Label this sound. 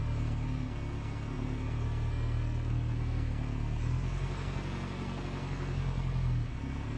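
car engine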